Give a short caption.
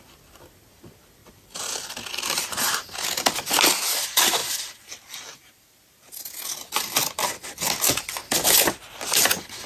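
Large scissors cutting through marbled paper.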